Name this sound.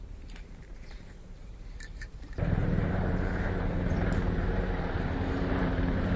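engine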